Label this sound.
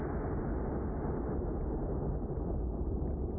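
gunshot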